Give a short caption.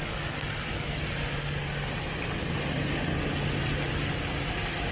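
Steady background hum and hiss, even throughout.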